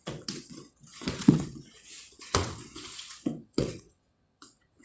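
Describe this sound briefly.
A taped cardboard box being opened by hand: scissors snipping through the packing tape, paper wrapping torn and crumpled, and the cardboard flaps pulled apart, in a string of short irregular rustles, snips and scrapes. A single sharp knock stands out late on.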